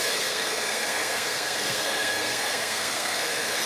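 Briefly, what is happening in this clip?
Handheld hair dryer blowing steadily over a watercolour painting to dry the paint, with a faint steady whine above the air noise.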